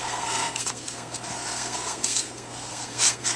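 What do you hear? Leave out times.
Handling noise from a handheld camera being moved around: soft, scattered rubbing and scratching.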